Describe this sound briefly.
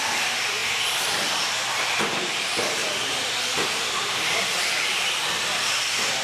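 Several electric 4x4 short-course RC trucks racing on a dirt track: a steady, high-pitched hiss with a faint whine from the motors, gears and tyres.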